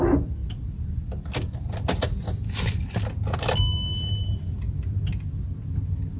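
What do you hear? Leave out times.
Keys jangling and a string of sharp clicks from the ignition and starter of a 2016 Volkswagen Vento 1.6 MPI.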